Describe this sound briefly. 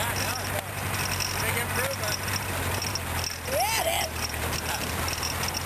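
Open rat rod roadster's engine running steadily as the car drives along, a constant low hum with wind rushing over the microphone.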